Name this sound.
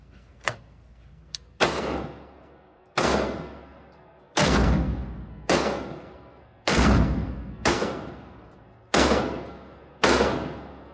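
shotgun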